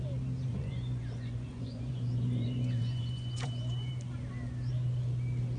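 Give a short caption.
Birds chirping repeatedly with short calls, over a steady low hum.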